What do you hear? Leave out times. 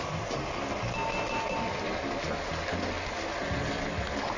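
Spaghetti sizzling steadily in a non-stick frying pan over a high gas flame with starchy pasta cooking water.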